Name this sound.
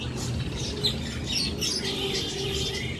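bird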